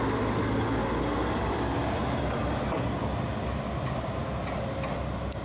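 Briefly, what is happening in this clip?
Isumi Railway diesel railcars, KiHa 20-1303 and an Isumi 300-type, pulling away close by, their diesel engines running under power with a steady drone.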